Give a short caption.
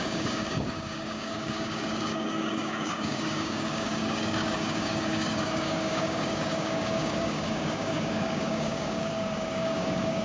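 John Deere 8600i self-propelled forage harvester chopping maize.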